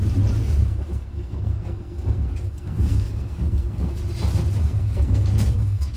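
Wuppertal Schwebebahn suspended monorail car running along its overhead rail, heard from inside the cabin: a steady low rumble with a constant hum above it.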